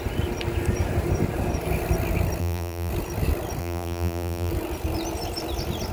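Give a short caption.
Wind buffeting the microphone and tyre noise from a bicycle riding on a paved path.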